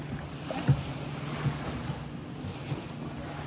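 Wind buffeting the microphone over small waves lapping at a shallow stony shore, with two dull knocks, one just after the start and one about a second later.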